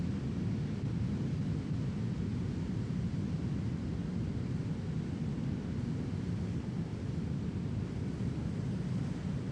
Humboldt County, CA, USA - PETROLIA BEACH, THANKSGIVING DAY 2013
roar of Pacific ocean on the beach in Petrolia, Ca
28 November, 14:57